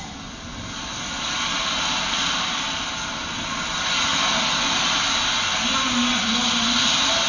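Surf washing on a sandy beach: a steady rushing hiss that swells louder about halfway through, with faint voices of beachgoers underneath.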